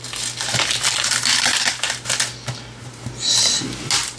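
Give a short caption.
Packing tape being picked at and peeled off a cardboard box.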